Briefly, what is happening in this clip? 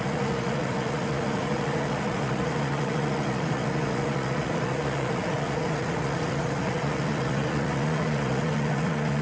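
Caterpillar diesel of a Peterbilt 389 semi truck pulling under power with a high turbo whine.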